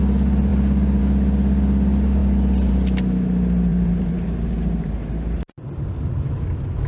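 Toyota Hiace van's engine heard from inside the cab, running steadily at raised revs as the van moves off. It cuts off suddenly about five and a half seconds in, and then comes the rougher engine and road noise of the van driving.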